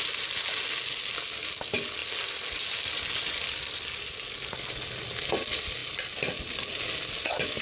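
Hot oil with cardamom seeds sizzling steadily as boiled rice is spooned into the metal pot, with scattered knocks of the serving spoon against the pot.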